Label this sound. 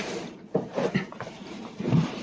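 rustling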